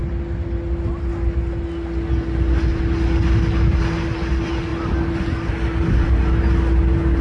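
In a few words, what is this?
boat horn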